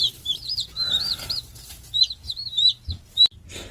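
Brood of five- or six-day-old chicks peeping, many short, high, rising-and-falling peeps overlapping. Near the end there is a sharp click and a brief rustle, and the peeping stops.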